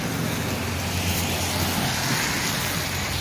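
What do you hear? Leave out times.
Steady rushing air noise on the phone's microphone.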